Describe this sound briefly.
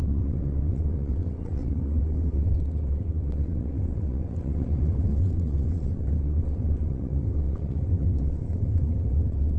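Car driving along, a steady low rumble of engine and tyres on the road surface.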